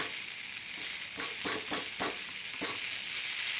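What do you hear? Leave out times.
Potatoes, carrots, green beans and peas sizzling as they fry in a pan.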